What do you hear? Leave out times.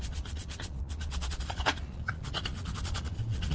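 Stiff plastic-bristle brush scrubbing a degreaser-wet aluminium piston from a Toyota 2ZR-FXE engine, a continuous rapid rubbing.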